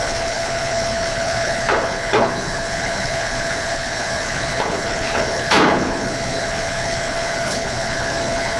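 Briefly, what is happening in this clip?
Hand tools working a brass plumbing fitting to pull out its PEX insert: a handful of short, sharp clinks and scrapes of metal on metal, over a steady hum.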